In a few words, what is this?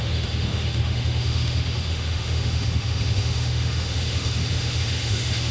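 tractor engine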